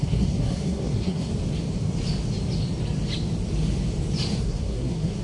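Steady outdoor background noise with a low rumble, and a few short, high chirps spaced about a second apart.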